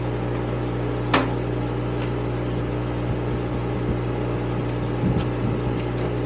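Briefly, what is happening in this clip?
Steady hum of a running electric shop fan.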